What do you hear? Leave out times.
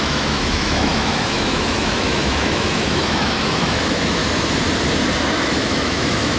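Self-service car wash equipment running: a steady low machine hum with water noise.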